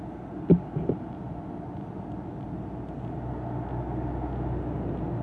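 Low engine rumble with a steady hum, growing louder over the last few seconds, with two short sharp sounds about half a second in.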